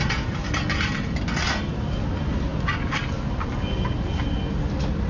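Metal utensils clinking and knocking irregularly as fruit chaat is prepared, over a steady rumble of street traffic.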